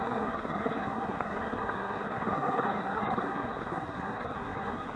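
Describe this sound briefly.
Firefighting helicopter running steadily close to the ground, a continuous engine drone with steady whining tones from the turbine and rotor.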